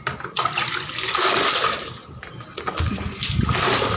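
Water poured from a plastic basin into a plastic bucket of detergent, splashing and churning up suds. The pouring comes in two spells with a short break a little past halfway.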